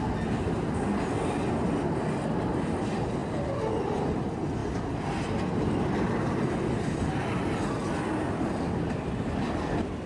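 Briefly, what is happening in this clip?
Freight train of autorack cars rolling past close by: steady rumble of steel wheels on rail, with rhythmic clicking over the rail joints.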